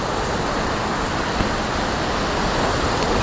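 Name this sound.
ocean surf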